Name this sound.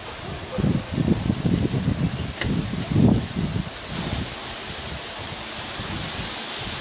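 insect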